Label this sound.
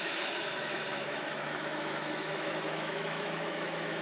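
vehicle engine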